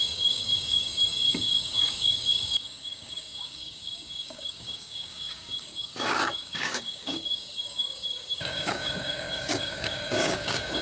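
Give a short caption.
Crickets chirring steadily in a fast-pulsing high trill. Now and then come short knocks and clinks of a metal ladle against clay pots.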